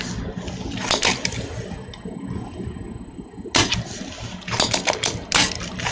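Spring-loaded solder sucker (desoldering pump) working on a motherboard's capacitor through-holes, clearing out the melted solder. It makes about ten sharp snaps, some in quick pairs, over a low background hiss.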